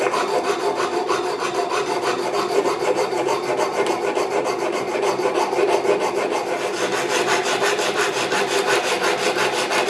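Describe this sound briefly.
Sandpaper rubbing back and forth in quick, even strokes along the sawn curved edge of a wooden bench stretcher, smoothing away the rough saw marks.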